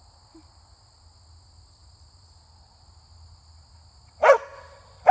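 A large dog barks twice, loud and sharp, about a second apart near the end.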